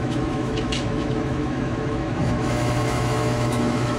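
Grand Teton pellet stove running, its exhaust fan giving a steady hum. It gets a little louder about halfway through.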